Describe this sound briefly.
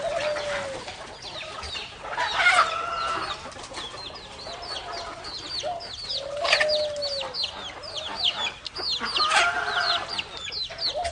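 Farmyard chickens.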